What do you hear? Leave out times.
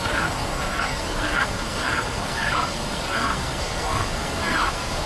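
A duck quacking.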